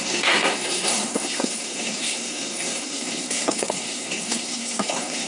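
Young Great Dane walking about on a tiled floor: a few scattered clicks and taps of its paws and claws.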